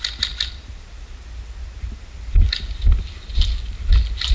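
Footsteps of a player moving over rough ground, with heavy thuds about twice a second from about halfway in as the worn camera is jolted with each step. A quick run of sharp clicks comes right at the start.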